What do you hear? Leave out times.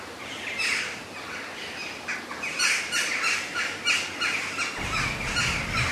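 Thick tomato sauce with pasta bubbling at a boil in a pot, a faint steady run of quick plops and pops.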